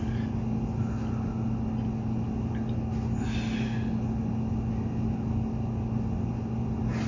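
A man's sharp breaths of effort, three in all: at the start, more faintly about three seconds in, and again near the end, as he strains through reps on a cable pulley handle. A steady low hum runs underneath.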